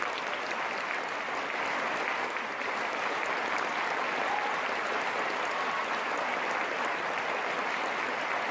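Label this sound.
applause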